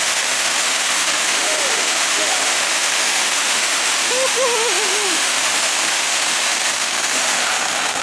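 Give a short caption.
Crackling Silver Dragon firework fountain spraying sparks with a dense hiss and crackle.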